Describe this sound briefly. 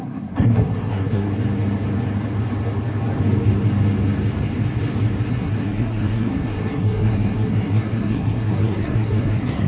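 Samsung front-loading washing machine turning its drum, the motor running with a steady hum.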